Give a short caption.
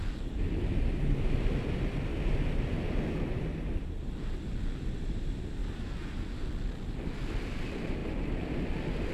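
Steady low rumble of wind buffeting an action camera's microphone, from the airflow of a paraglider in flight.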